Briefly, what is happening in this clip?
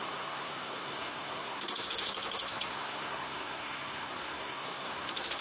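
Insects calling in three bursts of rapid, high-pitched pulsing.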